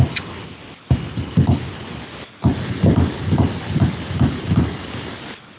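Muffled, choppy audio from an open video-call microphone: low thumps and sharp clicks in three stretches that cut in and out abruptly, a connection that is not coming through properly.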